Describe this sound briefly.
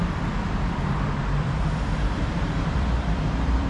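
Steady road traffic noise: a continuous low rumble of vehicles with no distinct single events.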